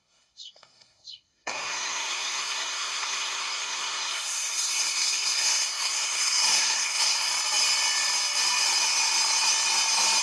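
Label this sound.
mitre saw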